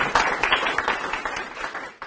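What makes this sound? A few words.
applause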